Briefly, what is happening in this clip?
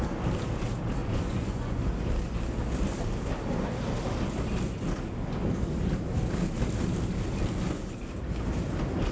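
Tram running along the track: a steady rumble of wheels and running gear on the rails, with occasional clacks over rail joints, heard from inside the car.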